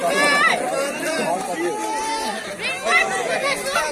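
Many overlapping voices of a crowd of spectators and players talking and calling out, with no single speaker clear.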